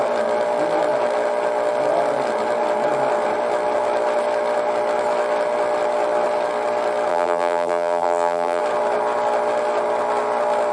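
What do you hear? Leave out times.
Electric citrus juicer's motor running steadily, spinning the reamer cone under pressed orange halves, with a hum of several tones.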